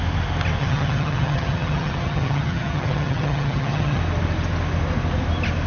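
Diesel railbus running as it pulls away along the station tracks: a steady low engine drone, with a few faint clicks.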